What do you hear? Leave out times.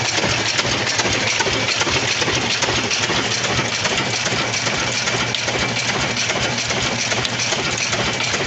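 Ruston Hornsby horizontal stationary diesel engine running steadily, driving a long flat belt.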